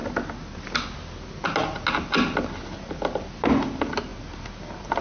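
A manual Phillips screwdriver turning a minifix cam-lock fitting in a particleboard shelf panel, tightening it onto the connecting bolt: a dozen or so irregular clicks and taps of metal on metal and wood.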